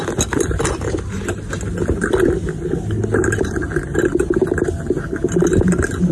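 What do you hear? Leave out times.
Handling noise.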